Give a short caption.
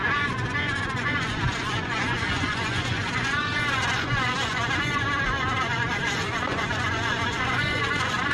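Culiau Customizer cordless engraving pen running in a high buzzing whine, its pitch wavering as the bit cuts small window openings through clay.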